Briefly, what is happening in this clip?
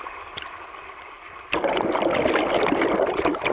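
Shallow stream water rushing and trickling over rocks right at the waterproof camera's microphone, a steady rush with scattered little ticks and splashes.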